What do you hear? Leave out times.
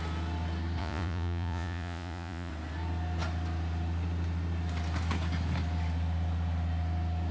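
Bobcat MT100 stand-on mini track loader's diesel engine running steadily under load while it works a shed demolition pile, with a few sharp knocks of lumber and debris being shifted.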